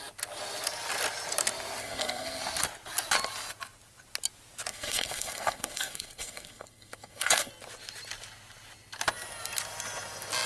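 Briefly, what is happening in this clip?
Cassette tape being handled: plastic rattling and scraping with a series of sharp plastic clicks.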